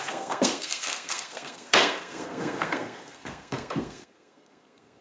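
Sheets of paper and a paper folder being rustled and shuffled together on a wooden desk, with a few knocks and clicks, the loudest about one and a half seconds in. The sound cuts off abruptly about three and a half seconds in.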